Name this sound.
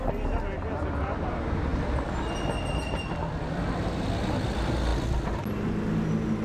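car engine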